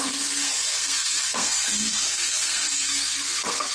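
Sliced onions and tomatoes sizzling steadily in a hot wok, with two sharp knocks on the pan, one about one and a half seconds in and one near the end.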